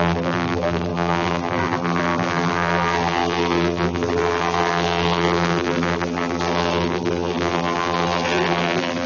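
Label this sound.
race car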